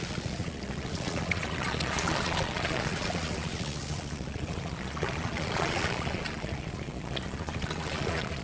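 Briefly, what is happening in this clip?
Small waves washing on the beach.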